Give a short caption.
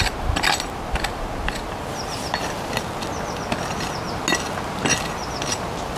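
A prospector's pick chopping and scraping into dry, rocky soil while digging out a metal-detector target.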